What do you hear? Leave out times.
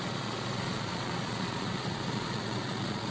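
Banana chip frying line's machinery running: a steady hum of electric motors under the rush of air from the cooling fans above the mesh conveyor.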